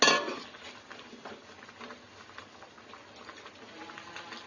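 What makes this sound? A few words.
cooking pot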